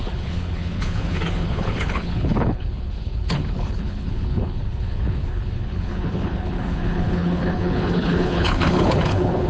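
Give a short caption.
Chairlift machinery running.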